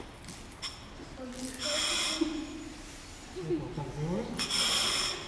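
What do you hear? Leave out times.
Firefighter breathing through a self-contained breathing apparatus face mask.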